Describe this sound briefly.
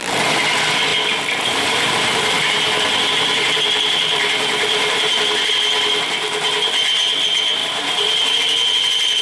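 Drill press boring through a metal plate with a large twist bit, the motor running and the bit cutting and grinding in the metal.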